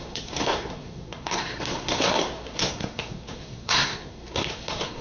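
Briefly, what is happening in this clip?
Plastic candy packaging being opened and handled, crinkling and rustling in irregular bursts with sharp crackles.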